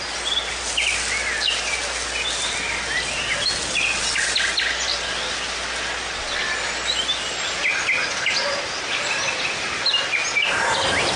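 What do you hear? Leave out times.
Woodland ambience full of small birds chirping and singing, many short quick calls overlapping.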